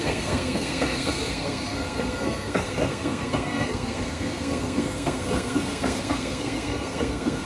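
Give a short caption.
Electric commuter trains running through the station, wheels rumbling and clicking over the rail joints.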